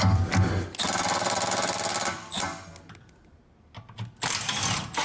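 Handheld cordless power tool spinning a bolt in two bursts of rapid rattling: a long burst about a second in and a shorter one near the end, undoing the rear sway bar's mounting bolts.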